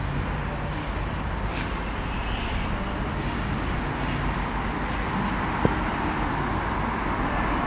Unit 1410/149 Cope St, Waterloo NSW, Australia - Reggae
Recorded with Zoom pro mic, residents walking alone Cope St
New South Wales, Australia, 10 July 2020, 20:30